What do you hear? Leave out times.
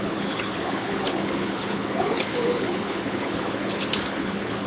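A small knife slicing a green chilli by hand over a bowl: a few faint, sharp clicks from the blade, over a steady low hum.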